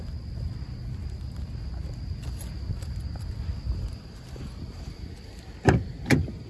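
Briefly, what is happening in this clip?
Handling a delivery bag and getting into a car: a low rumble of movement.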